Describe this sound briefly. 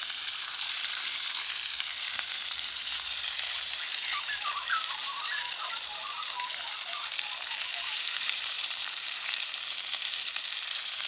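Bacon, vegetables and chops frying in several iron pans over open coals: a steady sizzle with a few sharp pops.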